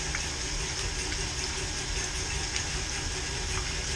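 Twin-engine boat's port marine engine idling steadily, drawing antifreeze through its raw-water pump to winterize the exhaust risers.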